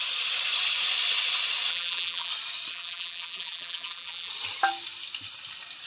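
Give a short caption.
Tomato, garlic and cumin masala sizzling in a pot over a wood fire.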